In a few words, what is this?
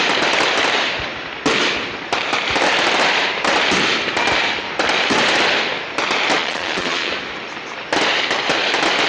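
fireworks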